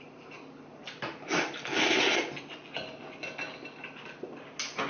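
A person slurping a mouthful of rice noodles from a bowl of spicy beef noodle soup: one loud slurp lasting about a second, starting a second or so in, then quieter eating sounds and a short burst near the end.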